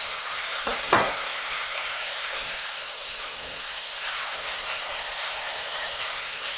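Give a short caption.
Sliced bell peppers, okra, tomato and onion sizzling steadily in a hot nonstick wok with a sauce of soy sauce, oyster sauce and ketchup just added, stirred with a plastic spatula.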